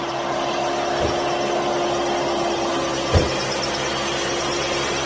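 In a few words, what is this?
tractor engine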